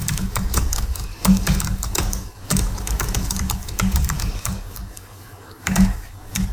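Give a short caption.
Typing on a computer keyboard.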